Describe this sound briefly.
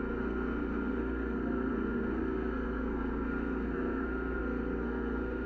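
SCAG V-Ride stand-on mower's engine running at a steady speed, with its front-mounted Umount blower blowing leaves and debris off the curb.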